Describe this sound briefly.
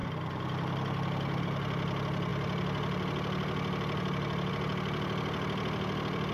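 Hino J08C six-cylinder diesel engine idling with an abnormal noise that the mechanic traces to the engine-driven air compressor, a compressor later found to have a faulty piston. The engine's pitch rises briefly a couple of times.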